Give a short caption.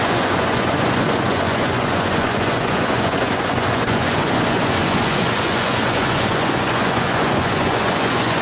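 Heavy rain pouring down in a steady, loud hiss, with cars driving through flooded street water and their tyres throwing up splashes.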